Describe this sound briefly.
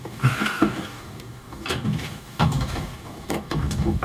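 Scattered light clicks and knocks of hard plastic parts being handled while a washing machine's opened drain pump and its impeller are checked for debris.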